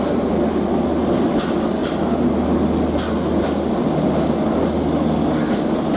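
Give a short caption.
Rajdhani Express passenger coaches rolling past as the train pulls out: a steady rumble with repeated clickety-clack of wheels over rail joints.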